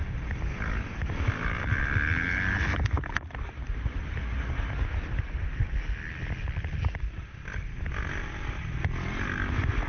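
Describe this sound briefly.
Motocross motorcycle engine running under load, its note rising and falling, heard from an onboard camera with heavy wind buffeting on the microphone.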